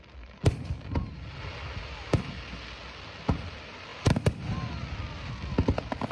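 Aerial fireworks shells bursting overhead: a string of sharp booms at uneven intervals, about one a second, with a close double bang midway, over steady crackling.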